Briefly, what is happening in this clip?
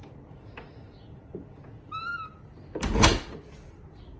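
A closet door being handled by its knob.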